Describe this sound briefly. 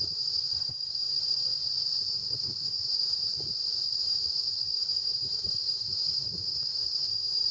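Chremistica umbrosa cicada singing one steady, unbroken high-pitched buzz, with wind rumbling on the microphone underneath.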